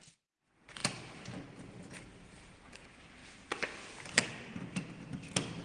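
Playing cards being tapped and laid down on a table: a few sharp, separate taps spread over several seconds against a quiet room background. The sound cuts out briefly near the start.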